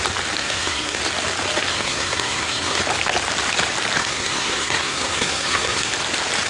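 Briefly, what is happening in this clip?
Light rain pattering on wet fallen leaves, with scattered sharper drips.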